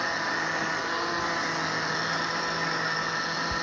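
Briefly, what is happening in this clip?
Electric countertop blender running steadily at one speed, blending bananas and milk into a shake.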